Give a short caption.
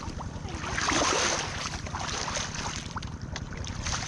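Shallow water splashing and sloshing in three bursts, as if stirred by hand, over a steady low rumble of wind on the microphone.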